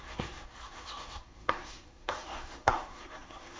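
Chalk scratching and tapping on a green chalkboard as words are written, with three sharper strokes about a half, one and a half and two and a half seconds in.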